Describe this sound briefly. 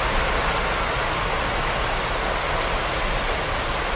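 Steady city rain falling, an even hiss of drops over a continuous low rumble underneath.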